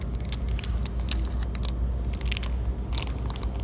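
Plastic packet of glue sticks crinkling and crackling in a hand, in scattered short crackles, over a low steady rumble.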